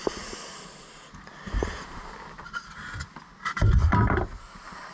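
Footsteps on old wooden floorboards: a few separate knocks and thumps, then a short loud cluster of steps about four seconds in.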